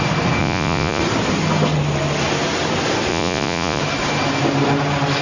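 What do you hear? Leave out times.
E-2D Hawkeye's twin T56 turboprop engines running with their eight-blade propellers turning: a steady low propeller hum under a thin high turbine whine and a rushing hiss.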